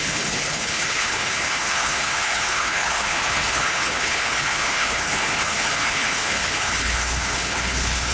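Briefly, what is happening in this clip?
Oxy-fuel cutting torch hissing steadily as it cuts through a steel plate.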